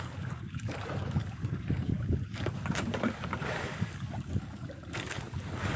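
Wind buffeting the microphone over the steady wash of the sea along an outrigger boat, with a few short sharp rustles.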